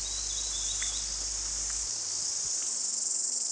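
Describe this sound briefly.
Dense, steady insect chorus, high-pitched and shrill, with a few faint bird chirps.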